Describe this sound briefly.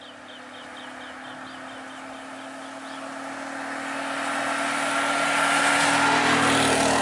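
A TVS auto-rickshaw's engine running.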